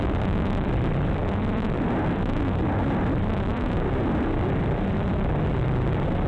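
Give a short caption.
An FPV quadcopter's Cobra Gold Edition brushless motors and propellers running loud and harsh through the onboard camera microphone in flight, their hum wavering slightly with the throttle.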